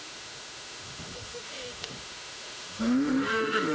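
A bull bellowing: one long, loud call starting about three seconds in. The cattle are bellowing at the smell of the offal and blood left where an animal was slaughtered.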